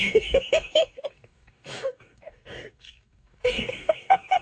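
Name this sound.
laughter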